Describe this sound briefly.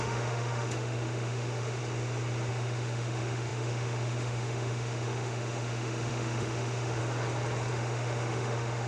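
Metal lathe running under power: the spindle and gear train turn with a steady deep hum and a higher whine while a boring bar takes threading passes inside a bore for a two-start internal thread.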